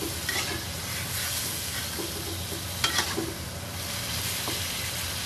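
Prawns frying and sizzling in a wok while a metal spatula stirs them, scraping and knocking against the pan now and then, most sharply about three seconds in.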